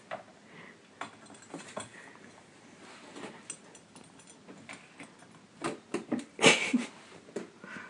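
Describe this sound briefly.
Scattered light taps, clicks and rustles of a cockatiel clambering about cupboard shelves, its feet on jars, plastic tubs and bags.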